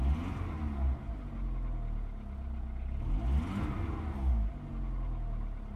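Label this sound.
car engine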